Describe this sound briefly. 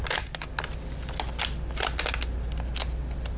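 Plastic retail packets of vape drip tips crinkling and crackling as they are handled and pulled open by hand, in a run of irregular sharp clicks.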